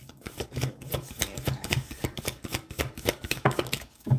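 A deck of oracle cards shuffled by hand: a quick run of papery flicks and slaps, several a second.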